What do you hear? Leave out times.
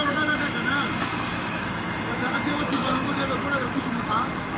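An engine running steadily at a constant speed, with several men's voices talking over it.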